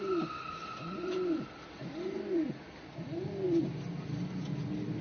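Domestic pigeon cooing: four coos about a second apart, each rising and falling in pitch.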